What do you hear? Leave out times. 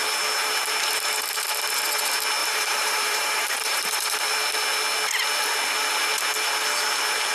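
Scattered faint clicks and taps of hand tools and metal parts being handled while a lawn tractor's corroded starter-solenoid connection is taken off, over a steady background hiss.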